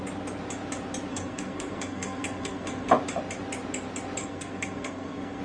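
A fork beating two eggs in a bowl: quick, regular clinks of the fork against the bowl, about four to five a second, with one louder knock partway through, stopping shortly before the end.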